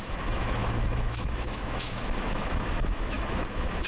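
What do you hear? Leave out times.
Cardboard and tape being handled with scattered knocks over a steady low rumble.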